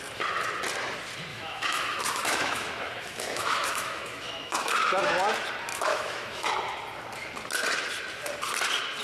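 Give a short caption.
Pickleball rally on an indoor court: repeated sharp pops of paddles striking the hollow plastic ball and the ball bouncing on the hard court, echoing in a large hall. A few short rising squeaks of shoes on the court come in between, over a background of voices.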